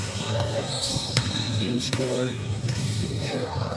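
A basketball being dribbled on a court floor, a few sharp bounces at uneven intervals.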